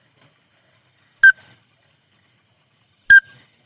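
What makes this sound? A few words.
bird call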